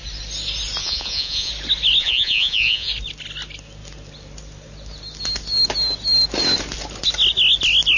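Forest birds singing: one bird repeats a quick phrase of high swooping notes about two seconds in and again near the end, and between them a run of short, falling whistles. Brief rustles and snaps from the undergrowth are scattered through it.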